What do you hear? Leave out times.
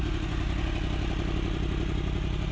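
2015 Yamaha R1's crossplane inline-four through a Graves exhaust.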